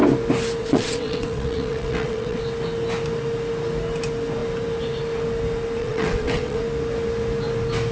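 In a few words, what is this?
pliers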